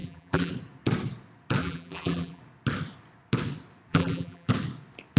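Basketball dribbled fast on a hardwood gym floor: about ten sharp bounces, a little under two a second, each echoing around the large gym.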